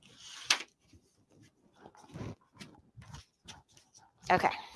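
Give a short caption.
An embroidery hoop being loosened and worked by hand to hoop tearaway stabilizer.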